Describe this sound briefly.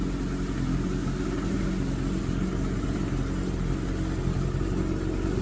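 Kawasaki KZ1000's air-cooled four-cylinder engine idling steadily.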